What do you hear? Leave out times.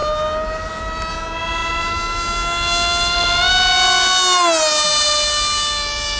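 Brushless electric motor (2400 kV) and 7x5 propeller of a foamboard delta RC plane whining in flight.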